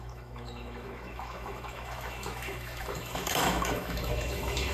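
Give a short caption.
Water running and dripping in an Electrolux Turbo Economia LTE06 washing machine, over a low steady hum.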